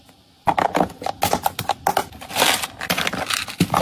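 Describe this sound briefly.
Clear plastic packets of cat treats crinkling as they are handled with tongs, and dry cat kibble rattling as it is scooped and tipped into a glass bowl. It comes as a run of separate clicks and short rustles with brief pauses between them.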